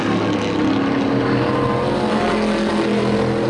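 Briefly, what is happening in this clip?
Several hobby-class pickup race trucks' engines running hard at once on a paved oval, their pitch rising and falling as the drivers accelerate and lift through the turns.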